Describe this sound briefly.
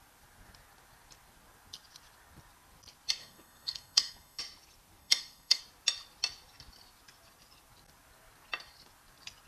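Metal spoon clinking and scraping against a plate while scooping rice and beans.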